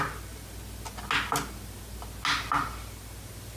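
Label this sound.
push button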